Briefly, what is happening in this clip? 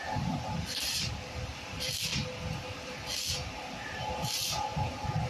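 Stick (arc) welding on square steel tubing.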